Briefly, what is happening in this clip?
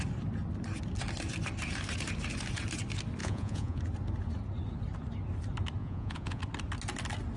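A stack of paper banknotes being counted fast by hand, the notes flicked past the fingers one after another in a dense run of crisp snaps.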